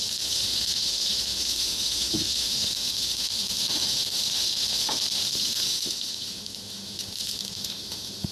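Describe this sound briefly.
Oil sizzling under a masala dosa crisping on a flat nonstick tawa.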